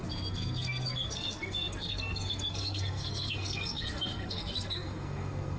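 A brown-backed solitaire (jilguero) singing a fast, tumbling run of high whistled notes that stops about a second before the end.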